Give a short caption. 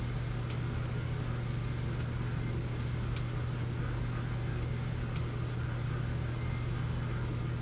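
Steady low motor hum from a battery-powered automatic laser cat toy running on the carpet.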